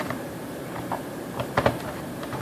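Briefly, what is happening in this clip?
Hand screwdriver turning a screw out of the plastic underside of a Linksys SPA942 VoIP phone: scattered light clicks and ticks.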